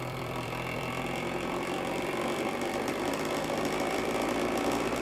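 FoodSaver V2460 vacuum sealer's pump motor running with a steady hum, drawing the air out of a bag of chicken breasts. The hum grows gradually louder as the vacuum builds.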